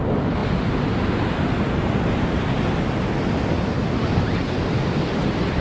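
Whitewater rapids rushing steadily around a canoe running through them, with wind on the microphone.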